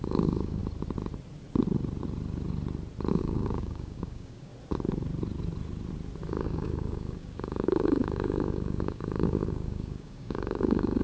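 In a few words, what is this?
cat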